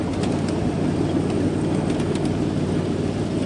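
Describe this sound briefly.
7.5-inch scale ride-on miniature train running along its track: a steady low drone with scattered faint clicks.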